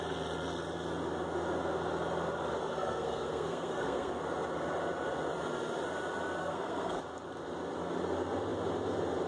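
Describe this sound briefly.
Diesel engine of a heavy wheeled logging machine running steadily.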